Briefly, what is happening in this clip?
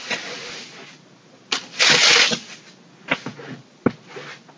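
Broom sweeping a floor in short bristle swishes.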